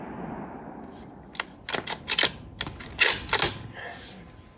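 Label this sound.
rifle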